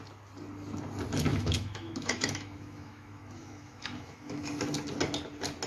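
Wooden toy train pushed by hand along a wooden railway track: its wheels rumble on the wood with scattered clicks and clacks, in a few short bursts.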